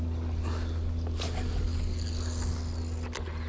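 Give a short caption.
A boat motor's steady low hum runs throughout.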